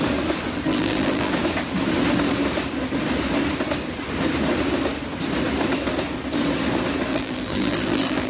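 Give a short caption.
Freight train's covered hopper and tank cars rolling past, a steady rumble of steel wheels on rail with frequent clicks and clacks from the wheel sets.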